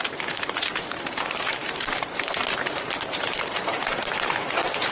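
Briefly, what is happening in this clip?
Wood fire burning in a fireplace, crackling: irregular sharp pops and snaps over a soft steady hiss.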